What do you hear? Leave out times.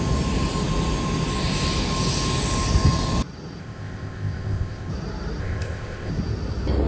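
Jet airliner engines running, a steady whine over a broad rushing noise.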